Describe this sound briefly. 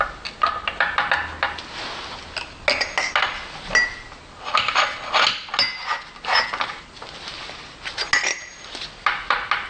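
Socket wrench ratcheting in quick runs of metallic clicks, with clinks of a large 46 mm socket and extension, as the big nut holding down the Mercedes M113 V8's oil filter housing is run down.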